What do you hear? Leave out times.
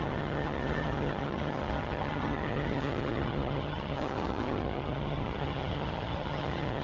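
Steady, loud rumble of heavy machinery running.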